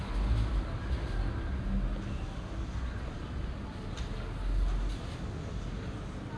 Chinatown, Den Haag, Nederland - Gedempte Gracht
Binaural recording on a busy Saturday afternoon.
Zoom H2 with Sound Professionals SP-TFB-2 binaural microphones.
Den Haag, Netherlands, 27 February 2016, 14:30